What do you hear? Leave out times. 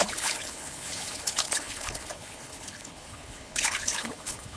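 Live fish splashing in a metal pot of water as they are dropped in by hand.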